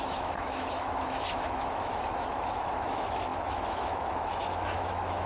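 Footsteps of a person walking over grass and loose dirt, soft and irregular, over a steady background hiss, with one sharp click less than half a second in.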